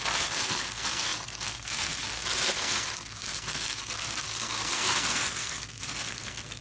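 Clear plastic packaging bag crinkling and rustling as it is handled and pulled off a blue plastic dust-collection hood.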